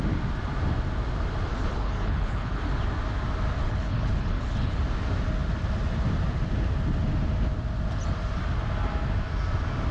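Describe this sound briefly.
A car being driven: a steady rumble of road and tyre noise, with a faint hum that comes and goes.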